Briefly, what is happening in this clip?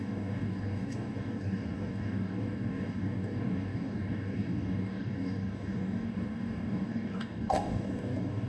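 Dishes and utensils clinking and knocking now and then during food preparation: a handful of short, sharp knocks.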